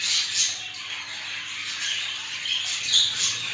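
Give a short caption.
A flock of budgerigars in breeding cages chattering and calling continuously, many birds over one another.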